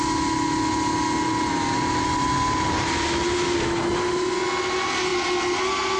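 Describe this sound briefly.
Brushless motors and propellers of a 3-inch FPV quadcopter carrying a full GoPro 6 Black, heard from the onboard camera in flight.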